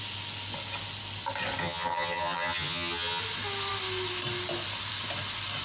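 Chicken pieces frying in oil with chopped tomato and garlic in a pot, a steady sizzle, with a spatula clinking and scraping against the pot for a second or so about one and a half seconds in.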